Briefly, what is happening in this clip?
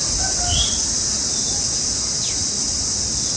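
Steady, high-pitched drone of insects.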